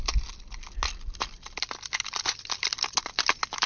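Hard plastic lures and treble hooks clicking and rattling against a clear plastic tackle box as a Rapala minnow lure is picked out of it: a rapid, irregular run of small clicks.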